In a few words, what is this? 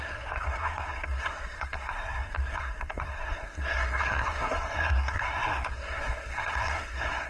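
water splashing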